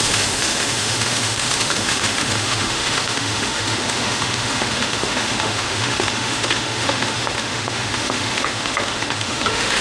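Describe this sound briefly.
Chicken breast sizzling as it browns in a frying pan, stirred now and then with a utensil that clicks and scrapes against the pan.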